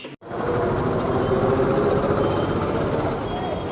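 Busy street noise: a steady din of traffic and many voices that starts abruptly after a short dropout about half a second in.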